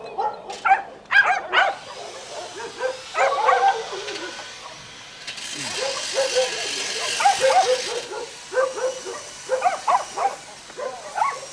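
Several dogs barking over and over. A power drill runs for about three seconds near the middle.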